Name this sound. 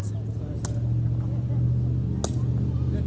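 cane ball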